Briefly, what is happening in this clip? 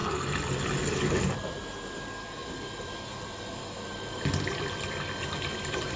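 Kitchen mixer tap running unfiltered tap water into a cut-glass goblet and the stainless steel sink, with a faint steady whistle.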